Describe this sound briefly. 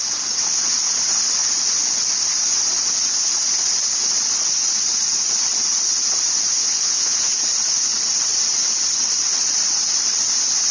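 Cicadas singing in a steady, high-pitched summer chorus that does not let up.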